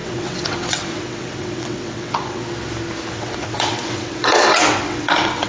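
Light plastic clicks and a brief scraping rustle about four seconds in, as a crevice tool is pulled off a handheld vacuum's nozzle and a brush attachment is fitted.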